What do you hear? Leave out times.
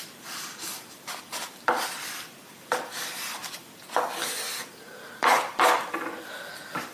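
Colored pencil scratching across a paper tube on a wooden table in short, irregular strokes, with a few sharp taps.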